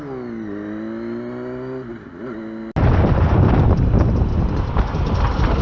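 A motorcycle engine pulls away: its pitch rises, drops with a gear change and climbs again. About two and a half seconds in there is a sudden cut to loud wind rushing over a helmet-mounted microphone while riding, with the engine buried beneath it.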